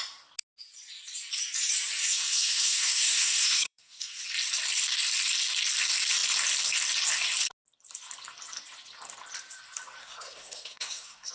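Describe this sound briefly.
Milkfish (bangus) steaks sizzling in hot oil in a pan.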